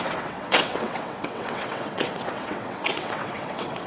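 Footsteps on asphalt pavement: irregular scuffing steps, roughly one a second.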